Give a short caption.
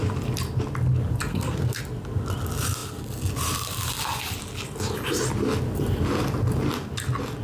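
Close-miked biting and chewing of a candy apple, the hard candy shell cracking and crunching between the teeth.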